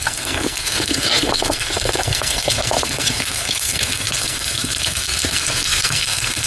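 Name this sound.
frying bacon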